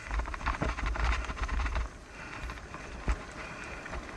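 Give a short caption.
Bicycle tyres rolling over a gravel track, with wind buffeting the microphone in gusts and a few sharp clicks and rattles.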